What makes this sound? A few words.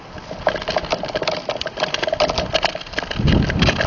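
ice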